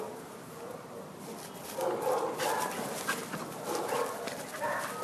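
Young pit bull terriers barking in rough play, in several short bursts.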